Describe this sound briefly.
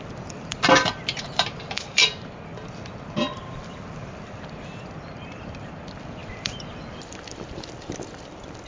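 A large knife chopping tomatoes on a wooden cutting board.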